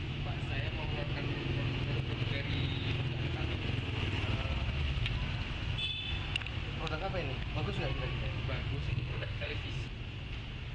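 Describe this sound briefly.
Outdoor background noise.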